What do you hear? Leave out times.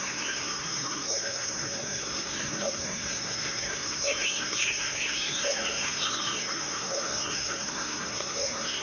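Rainforest ambience.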